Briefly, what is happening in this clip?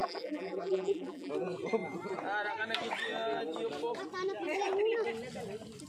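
Children's voices chattering over one another.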